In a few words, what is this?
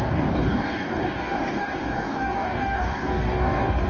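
jet engine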